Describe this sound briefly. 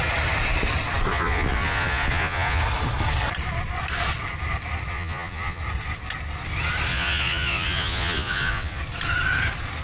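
Electric RC tracked truck built from Fayee truck parts crawling over sandy dirt: its small motors and gears run with a faint whine and the tracks work over the ground, over a steady low rumble.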